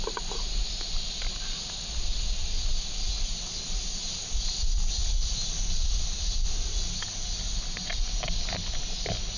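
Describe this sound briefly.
Steady high insect chorus of forest crickets or cicadas trilling.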